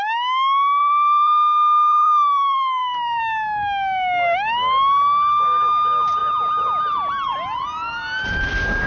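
Emergency-vehicle sirens. One wails up sharply, holds, slowly falls, then rises again about four seconds in, and a second siren joins, cycling much faster. Near the end a rough rushing noise comes in under them.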